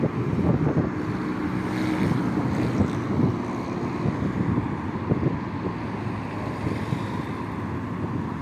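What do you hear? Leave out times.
Road traffic passing on a busy city street, heard from a moving rider, with wind noise on the microphone.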